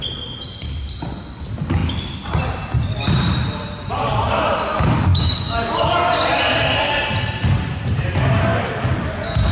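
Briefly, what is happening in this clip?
Indoor volleyball rally: the ball is struck repeatedly with sharp smacks, and players shout calls. Everything echoes in a large sports hall.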